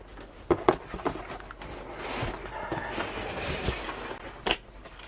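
Cardboard box flaps being lifted and folded open: cardboard scraping and rustling, with a few sharp knocks about half a second in and again near the end.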